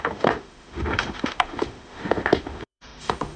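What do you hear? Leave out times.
Self-cracked human joints: a long series of sharp cracks and pops, often several in quick succession, from fingers, jaw or neck and back being pushed until they give.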